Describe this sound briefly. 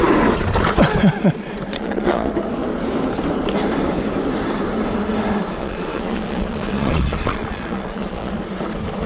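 Mountain bike rolling down a loose, dry dirt trail.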